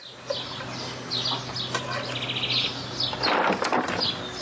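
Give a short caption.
Small birds chirping over and over, with a few sharp knocks and scrapes of a chef's knife on a wooden cutting board as an onion is sliced.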